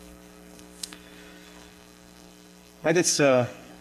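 Steady, quiet electrical mains hum in the church sound system, with a faint click about a second in. Near the end a man's voice briefly speaks into the pulpit microphone.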